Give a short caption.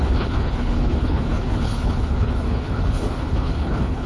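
An Alexander Dennis Enviro400 double-decker bus (E40D chassis, Cummins six-cylinder diesel), heard from on board, pulling away from a standstill.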